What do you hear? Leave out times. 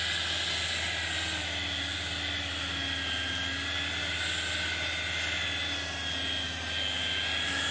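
Electric rotary car polisher running on a car's painted bonnet: a steady motor whine that wavers slightly in pitch as the foam pad is worked across the paint.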